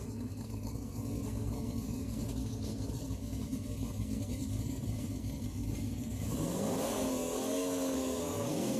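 High-powered drag race car engines idling loudly at the starting line; from about six and a half seconds in, an engine revs up and down repeatedly as a tyre-spinning burnout begins.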